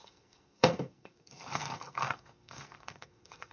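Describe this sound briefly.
Hands tearing and crinkling something dry, in irregular bursts with a few sharp knocks, over a faint steady hum.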